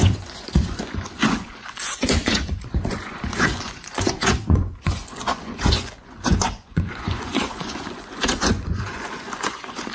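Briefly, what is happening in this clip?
Hands squishing and kneading fluffy slime mixed with soft clay and beads, giving sticky crackles and sharp pops.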